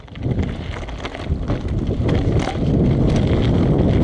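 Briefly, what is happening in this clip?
Mountain bike descending a rough, rocky dirt trail at speed: wind buffeting the camera microphone over the crunch of tyres on gravel and the clatter and rattle of the bike over bumps.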